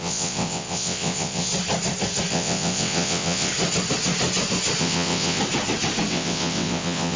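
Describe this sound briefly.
Steam locomotive working hard with a passenger train, its exhaust beats growing louder and faster as it approaches.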